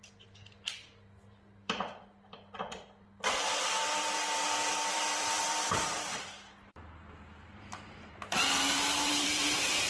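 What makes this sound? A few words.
cordless screwdriver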